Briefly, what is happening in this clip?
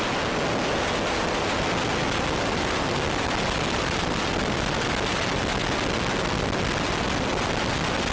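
Racing kart's engine heard from an onboard camera at speed, largely buried under loud wind noise on the microphone.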